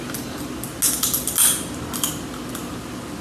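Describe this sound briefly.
Snow crab legs being cracked open by hand and with a hand tool: scattered sharp clicks and snaps of shell.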